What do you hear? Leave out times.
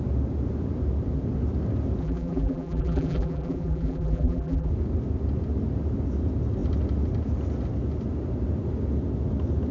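Steady road and engine rumble of a moving vehicle, heard from inside as it drives along.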